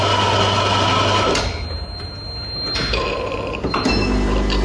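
Bean-to-cup coffee machine grinding beans, the grinder stopping about one and a half seconds in. A few sharp mechanical clicks follow. Near the end the machine starts a steady low hum as it begins brewing.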